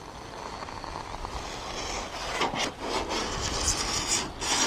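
Foam gun dispensing Tytan gun-grade PUR expanding foam into a seam between XPS insulation boards: an uneven hiss with small crackles, growing louder in the last couple of seconds.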